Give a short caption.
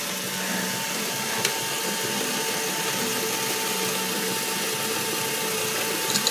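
Lego Power Functions motors driving a Lego Technic ski lift and its conveyor: a steady whir with a few sharp clicks.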